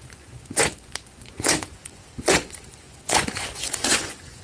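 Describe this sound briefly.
Fingers pressing and kneading glossy slime: a dense run of crackling and squishing.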